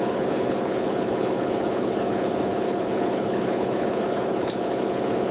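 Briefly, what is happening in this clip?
A steady, loud machine drone that holds one even pitch throughout, with a few faint metallic clicks as engine parts are handled.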